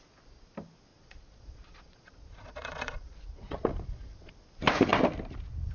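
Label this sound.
circular saw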